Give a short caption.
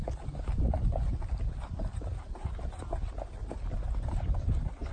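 Hooves of several horses walking on a sandy dirt track: an irregular run of soft clopping steps over a low rumble.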